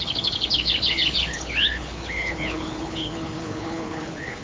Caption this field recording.
I was sitting in the sunshine outside when I noticed the fuscia bush was humming with the sound of bees. I mounted the recorder on a large tripod and set it so the microphone was in the flowers surrounded by the bees. I don't remember exactly what time it was but it was as the sun was nearing the horizon.